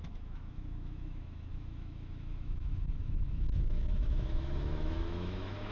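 Saab 9-5 Aero's turbocharged four-cylinder engine running on its new spark plugs and direct ignition cassette, with a low rumble. From about three seconds in it grows louder and its note shifts in pitch as it takes load and revs.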